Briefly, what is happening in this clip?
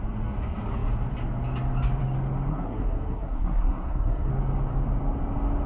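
Car engine and road noise heard inside a moving car.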